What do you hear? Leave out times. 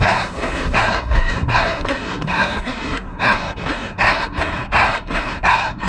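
Runner breathing hard in rhythmic pants on a fast tempo run, with the even beat of running footfalls on an asphalt path.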